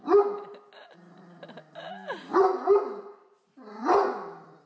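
Great Dane barking three times in deep, loud barks, with a low held note between the first two. It is demand barking at a tray of dinner rolls on the counter.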